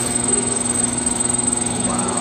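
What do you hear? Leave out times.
Electric pottery wheels running with a steady, even motor hum.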